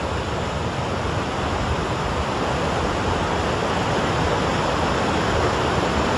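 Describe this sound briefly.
Waterfall pouring.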